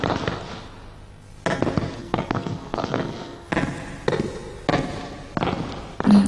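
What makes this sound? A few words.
taps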